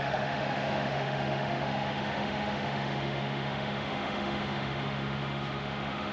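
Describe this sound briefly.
Kubota excavator's diesel engine running steadily while the machine works, with a level engine hum and no change in speed.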